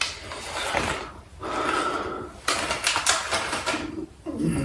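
Ice cream bar's wrapper crinkling and being torn open, in irregular crackly bursts.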